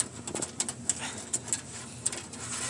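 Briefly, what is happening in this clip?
Handling noises in a car's bare metal trunk.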